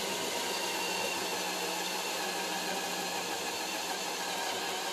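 Cordless drill running steadily with a spot weld cutter bit, the cutter spinning against the sheet-steel floor pan to cut out a spot weld. A constant whine with several steady tones over a hiss, with no let-up.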